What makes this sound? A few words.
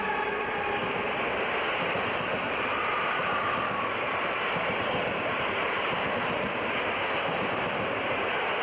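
diesel train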